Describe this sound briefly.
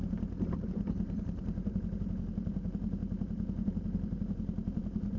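ATV engine idling steadily with a low hum.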